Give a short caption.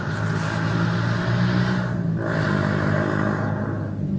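A motor engine running with a steady low hum.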